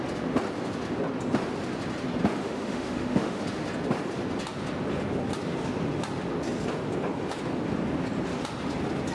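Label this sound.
forging hammer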